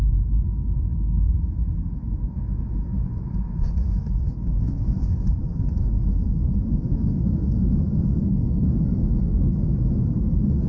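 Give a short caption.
Cabin noise of a Boeing 737-800 rolling out on the runway after touchdown: a steady low rumble of engines and wheels, with a faint steady whine above it.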